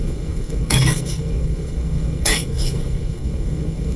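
A metal fork stirring grated kaşar cheese and melted butter in a ceramic bowl, clinking against the bowl a few times.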